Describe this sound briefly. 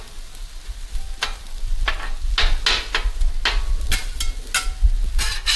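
Flat metal scraper scraping and clicking across the hot steel top of a Blackstone griddle, in repeated short strokes as diced onions and garlic are pushed around, with food sizzling on the griddle.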